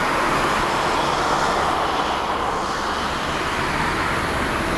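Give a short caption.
Jet engines of a Boeing 787 airliner at takeoff thrust as it climbs away: a steady, loud rushing jet noise.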